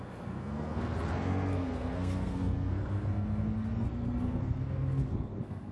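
A car engine accelerating, its note rising slowly and getting louder for about four seconds, then cut off sharply near the end as the throttle is lifted.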